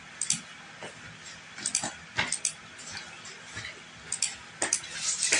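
A dozen or so faint, irregular clicks as moves are played rapidly in an online bullet chess game, over a low hiss.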